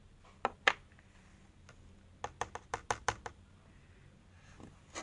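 Light, sharp plastic clicks and taps from handling a watercolour paint tub and its lid: two about half a second in, a quick run of about seven around two and a half seconds in, and one more near the end.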